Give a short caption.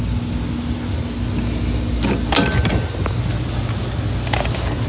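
Crickets chirping in a steady, evenly pulsing high trill.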